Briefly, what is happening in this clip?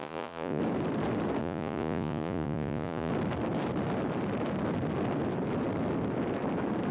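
Wind rushing over the microphone of a camera riding on a mountain bike going downhill.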